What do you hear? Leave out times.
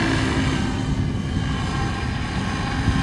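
SAB Goblin Kraken 580 electric RC helicopter flying: rotor blades and motor whine whose pitch sweeps up and down as it manoeuvres.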